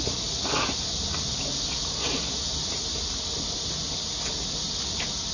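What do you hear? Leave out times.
A person eating jajangmyeon noodles.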